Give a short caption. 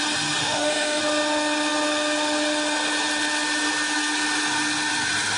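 Air-cooled 3 kW spindle of a CNC router running at high speed and cutting hardwood: a steady high whine over a constant hiss.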